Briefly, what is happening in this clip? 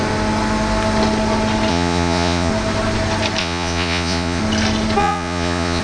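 CAT 301 mini excavator running under load while its hydraulic drum cutter grinds into a concrete wall: a steady engine and hydraulic drone with a constant hum and tone, overlaid by a continuous crackle of the cutter chewing concrete.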